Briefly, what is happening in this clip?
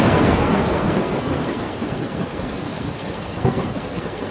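Thunderstorm: steady rain hiss.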